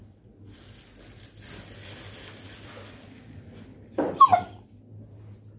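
Labrador retriever giving one short, high whimper, rising and falling in pitch, a little over four seconds in. Faint rustling comes before it.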